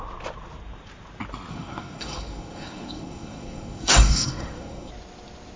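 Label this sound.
air rifle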